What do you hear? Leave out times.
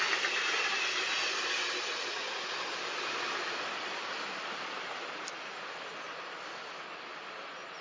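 A train passing on the line.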